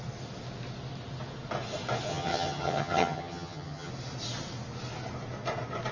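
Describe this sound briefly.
Curry paste and freshly added coconut water simmering in a stainless saucepan with a faint hiss, while a wooden spatula stirs the pot. A steady low hum runs underneath.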